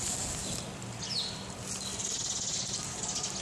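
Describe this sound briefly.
Outdoor street ambience.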